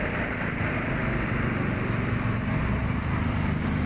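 Slow, dense street traffic passing close: truck and motorcycle engines running right beside the microphone in a loud, steady drone.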